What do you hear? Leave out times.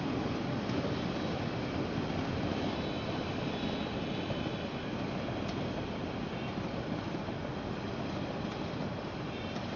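Diesel-hauled passenger train running past along the track.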